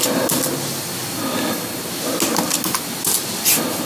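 Typing on a Dell laptop keyboard: a few separate keystrokes at the start, then a quicker run of key clicks from about two and a half seconds in.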